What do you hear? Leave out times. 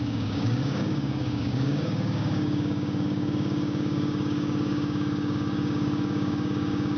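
Scania R730's 16-litre V8 diesel running through its loud exhaust.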